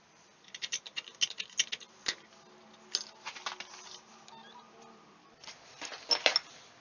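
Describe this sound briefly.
Scattered light scrapes and sharp metallic taps as a mild-steel knife guard blank is marked out and center-punched.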